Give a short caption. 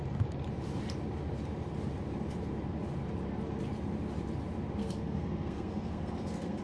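Cummins ISL9 inline-six diesel engine of a NABI 40-SFW transit bus running steadily.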